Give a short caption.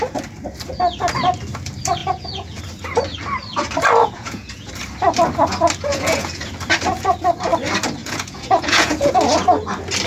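Birkok chickens clucking repeatedly in their cages, with scattered sharp clicks and knocks among the calls.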